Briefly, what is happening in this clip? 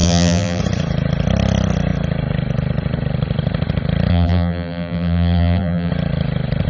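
An engine running continuously, its pitch wavering slowly up and down.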